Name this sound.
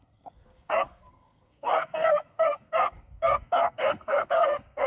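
dog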